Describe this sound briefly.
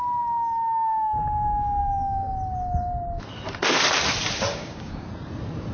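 A few sharp knocks.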